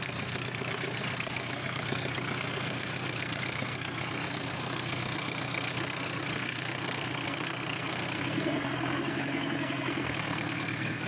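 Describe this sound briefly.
A freshly assembled engine on a test stand, idling steadily on its first test run.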